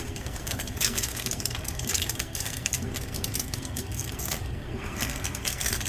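A Panini Select basketball card pack's foil wrapper being torn open and crinkled by hand, with dense irregular crackling.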